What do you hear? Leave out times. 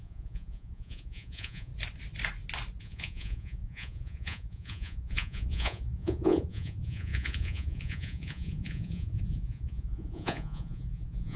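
Scissors snipping through white paper in quick runs of short cuts as strips of fringe are cut, with paper rustling and a few louder, sharper clicks.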